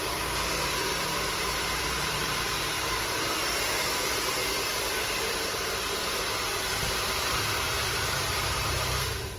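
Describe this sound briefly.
Hand-held hair dryer blowing steadily while a barber dries and styles hair.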